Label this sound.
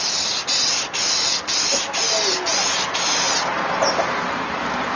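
spray can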